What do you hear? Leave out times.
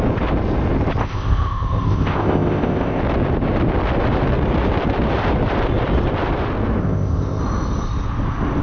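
Wind buffeting the microphone of a camera on an electric scooter moving at about 20–30 km/h, with road noise from the tyres.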